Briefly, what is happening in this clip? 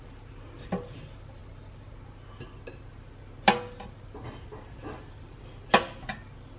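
Scattered clinks and taps of kitchen handling as bacon-wrapped cheese strings are set into an air fryer basket from a plate.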